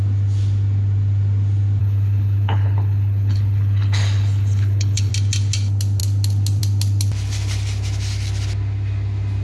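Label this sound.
sieve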